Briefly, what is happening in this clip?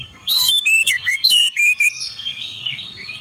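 Oriental magpie-robin singing.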